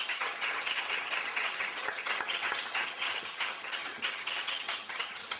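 Audience applauding: many hands clapping, tapering off near the end.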